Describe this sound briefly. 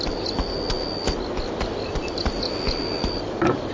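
Night insects chirping in short, high, repeated chirps.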